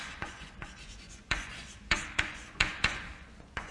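Chalk writing on a chalkboard: a string of sharp taps as the chalk strikes the board, each trailing into a short scratch of the stroke, about ten in four seconds.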